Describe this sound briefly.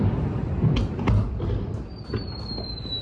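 Fireworks display.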